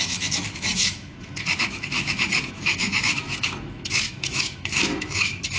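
Sandpaper rubbed in quick short strokes along the edge of a sewing machine's steel face plate, a rapid scratchy rasp with a couple of brief pauses. The sanding is rounding off a sharp burr on the plate's inner edge that had been cutting the thread.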